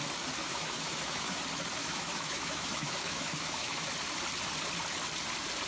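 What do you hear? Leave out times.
Water running steadily into a koi pond, an even trickling, splashing hiss with no change.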